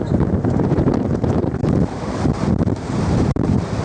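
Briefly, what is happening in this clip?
Wind buffeting a camera microphone on a ferry's open deck, a gusty rumble that rises and falls.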